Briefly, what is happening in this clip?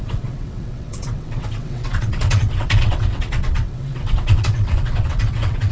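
Typing on a computer keyboard.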